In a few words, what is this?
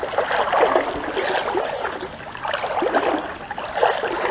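water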